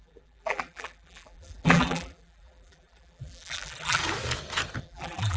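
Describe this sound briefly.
Hands kneading and mixing slime, clay and foam beads in a glass bowl: a dense, continuous crackling and crunching with soft squelches and thuds.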